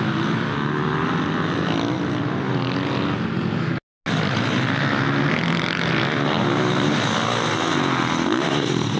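Several off-road racing dirt bikes revving as they ride the track, their engine notes rising and falling and overlapping. The sound cuts out completely for a moment just before halfway, then the engines carry on.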